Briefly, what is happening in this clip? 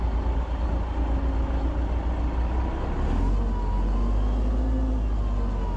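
Heavy diesel earthmoving machinery running, a steady deep engine drone throughout.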